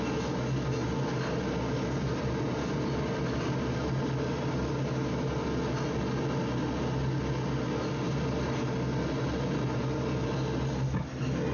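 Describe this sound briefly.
Spicy rockfish stew boiling hard in a wok over a gas burner.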